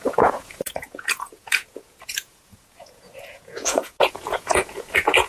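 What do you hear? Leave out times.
A person chewing a mouthful of sausage bread roll.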